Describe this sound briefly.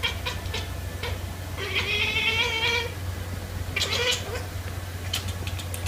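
Siamese cat chattering at birds through a window: a few short chirping calls.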